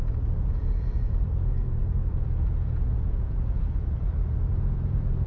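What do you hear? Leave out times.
Jeep driving along a paved road, heard from inside the vehicle: a steady, low engine and road noise.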